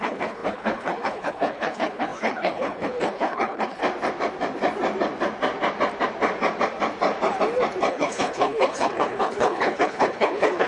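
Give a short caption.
Steam locomotive working a train.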